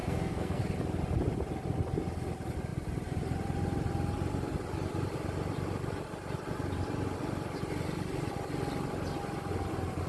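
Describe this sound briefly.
Street traffic.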